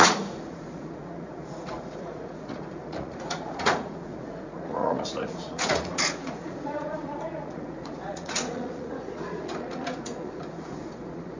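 Plastic clicks and knocks from a copier finisher's swing-out unit and its latches and levers being handled. The loudest click comes about half a second in, with a few more scattered through.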